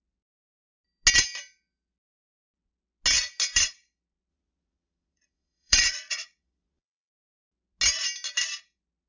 Sound effects > Objects / House appliances
custom sword drop sound 07222025
sounds of swords or knives being dropped on hard surface.
swords, kung-fu, drop, TMNT, battle, combat, fighting, hard, foley, dropping, duel, metallic, weapon, medieval, martialarts, scatter, knight, metal, weapons, blade, melee, attack, knife, karate, surface, fight, sword